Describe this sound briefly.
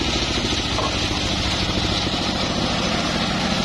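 The engine of a homemade circular sawmill runs steadily throughout.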